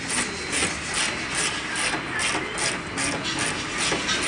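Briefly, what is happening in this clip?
Hand ratchet wrench worked back and forth on a bolt behind a wheel hub.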